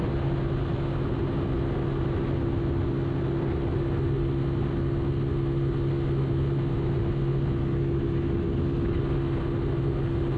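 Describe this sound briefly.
Motorcycle engine running at a steady cruising speed, holding one constant note, over a continuous rush of wind and road noise.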